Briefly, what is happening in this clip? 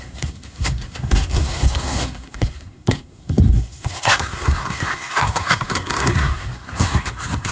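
Linen bookbinding thread pulled through the sewing holes of cotton printmaking-paper signatures.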